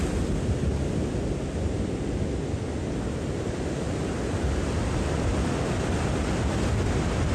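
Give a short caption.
Ocean surf washing over a rocky shore, mixed with wind on the microphone as a steady rushing noise.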